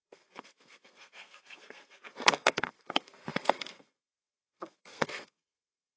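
Handling noise from a hand rubbing and tapping right over a phone's microphone: a run of scrapes and rustles with several sharp knocks, loudest about two to three seconds in, then two short scuffs near the end.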